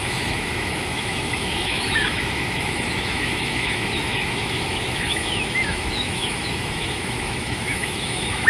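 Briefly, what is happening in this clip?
Outdoor ambience of birds giving short, scattered chirps over a steady hiss.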